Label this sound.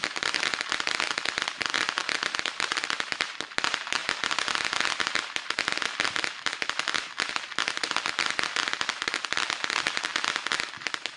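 firework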